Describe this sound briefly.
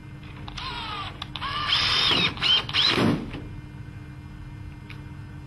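Cordless drill-driver driving a screw into a window-hardware fitting on the sash. The motor whines in several short bursts that rise in pitch.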